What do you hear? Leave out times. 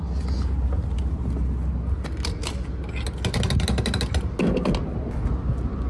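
Car being refuelled from a gas pump nozzle, with the nozzle and fuel filler being handled.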